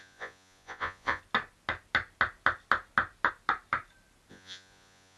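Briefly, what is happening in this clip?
Claw hammer striking a wide blue-handled chisel, cutting around the edge of the caravan floorboard. The blows come in bursts.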